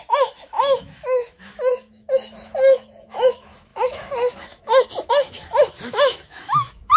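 Baby laughing in a long run of short, high squeals that rise and fall in pitch, about two a second.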